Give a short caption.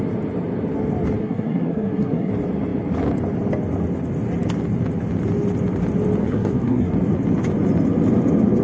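Airliner jet engines and rushing air heard from inside the cabin during the landing roll on the runway.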